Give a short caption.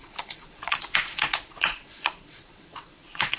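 Keystrokes on a SteelSeries Apex Pro TKL mechanical keyboard with its linear OmniPoint magnetic switches.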